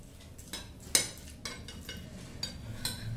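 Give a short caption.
Metal fork and spoon clinking and scraping against glass plates during eating, with several separate sharp clicks.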